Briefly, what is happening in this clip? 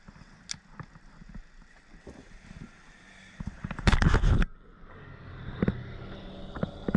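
Handling noise in a plastic kayak as a small pickerel is landed in a mesh net: scattered knocks, clicks and rattles against the hull.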